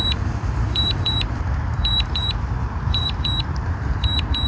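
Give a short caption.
DJI Mavic Air 2 remote controller sounding its return-to-home warning.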